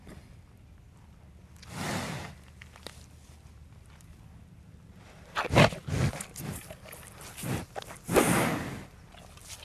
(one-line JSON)
{"title": "Yville-sur-Seine, France - Cow eating", "date": "2016-09-17 17:30:00", "description": "A cow is eating apples we give. Gradually this cow is becoming completely crazy, as it likes apples VERY much. When we went back to the travel along the Seine river, this poor cow was crying loudly !", "latitude": "49.40", "longitude": "0.87", "altitude": "9", "timezone": "Europe/Paris"}